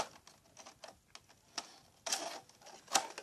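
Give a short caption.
Scissors snipping at a cardboard doll box: an irregular run of sharp cuts and clicks, several coming in quick clusters.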